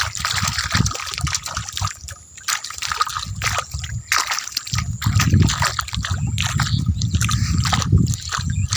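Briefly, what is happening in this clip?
Shallow water sloshing and splashing.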